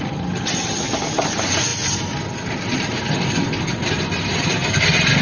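Compressed air hissing from an air-line nozzle at a car tyre's valve as the freshly plugged tyre is inflated. It comes in two spells: a strong one starting about half a second in, and a weaker one near the end.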